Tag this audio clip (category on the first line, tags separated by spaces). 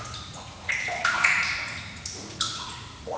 Soundscapes > Indoors
cave cavern drip dripping drops storeroom vault water